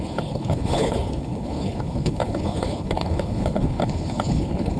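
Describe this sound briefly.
Handcycle rolling along a street: a steady rumble of wind and road noise with frequent small, irregular clicks and ticks from the bike's drivetrain and fittings.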